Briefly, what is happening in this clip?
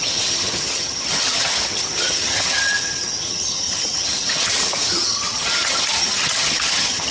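Footsteps crunching through dry leaf litter and twigs on a forest path.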